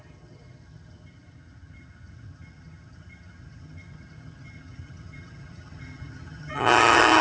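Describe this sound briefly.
Nathan K5LA five-chime air horn on an Amtrak GE P42DC diesel locomotive, sounding a series of long and short blasts for a road crossing. Beneath it runs the low rumble of the locomotive and train rolling past.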